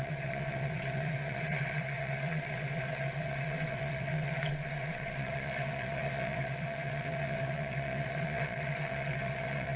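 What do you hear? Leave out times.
McHale C460 straw chopper running off a Deutz-Fahr DX 4.70 tractor (air-cooled four-cylinder turbo diesel), chopping and blowing out straw: a steady low hum under a steady whine.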